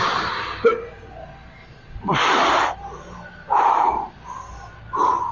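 A man breathing out hard through pursed lips while curling dumbbells: four forceful exhalations, unevenly spaced over a few seconds. A short click comes about half a second in.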